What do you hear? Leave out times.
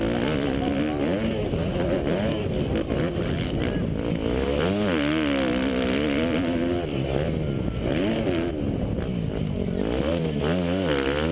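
Motocross dirt bike engine running hard, its pitch rising and falling again and again as the throttle is opened and closed.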